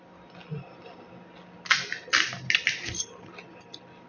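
Crisp fried golgappa shell crunching and cracking: a quick run of sharp crackles about two seconds in, lasting about a second.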